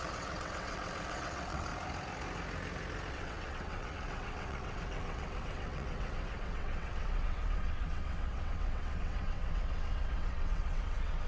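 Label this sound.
diesel engine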